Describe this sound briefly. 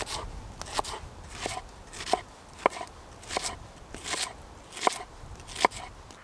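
Knife slicing a red onion on a wooden chopping board cut from a log.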